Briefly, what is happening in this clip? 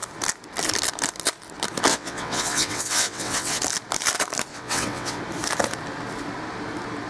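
Foil wrapper of a football trading-card pack crinkling and rustling as it is opened and the cards are pulled out.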